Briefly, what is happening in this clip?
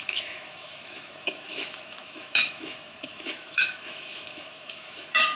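Metal spoon and fork clinking and scraping on a ceramic plate while eating, in scattered separate clicks.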